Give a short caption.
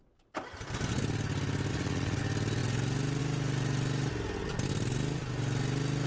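A few clicks.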